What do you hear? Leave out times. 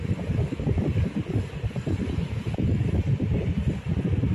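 Continuous low rumbling background noise, flickering rapidly in level without a break.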